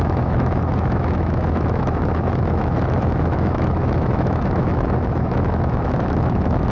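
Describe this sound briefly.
Light airplane's piston engine and propeller running steadily at cruise, heard inside the cockpit as a loud, even drone.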